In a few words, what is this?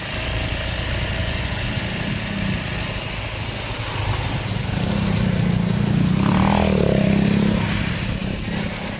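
motorcycle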